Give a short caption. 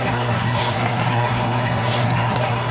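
Milking machine running: a steady drone from the vacuum system.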